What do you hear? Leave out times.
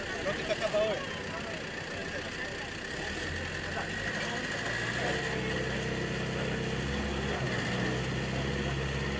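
Engine of an off-road jeep carrying a mobile water filtration unit, running and speeding up as it drives.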